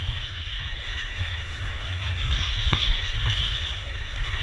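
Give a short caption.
Wind buffeting the action camera's microphone as a low, fluttering rumble, over the steady hiss of skis sliding across packed, groomed snow during a fast descent.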